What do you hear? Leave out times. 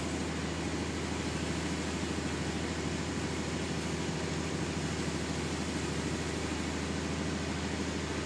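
Sawmill running with a steady, unchanging engine drone.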